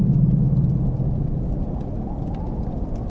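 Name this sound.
ambient drone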